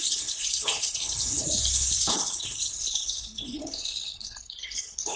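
Whole potatoes in hot oil in a steel wok, the oil sizzling with a steady hiss that fades as they are lifted out. A metal spoon clinks against the pan about two seconds in.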